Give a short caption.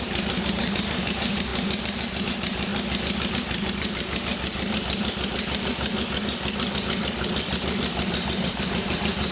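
Honda CB750F Super Sport's air-cooled inline-four just started and idling steadily.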